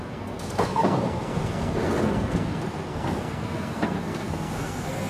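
Singapore MRT train doors and platform screen doors sliding open about half a second in, over the steady hum of the stopped train, with a few clicks and knocks afterwards.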